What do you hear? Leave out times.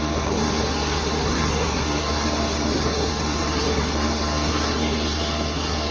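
Kubota BX2380 tractor's three-cylinder diesel engine running steadily at working speed, driving the front-mounted BX2816 snowblower as it throws snow.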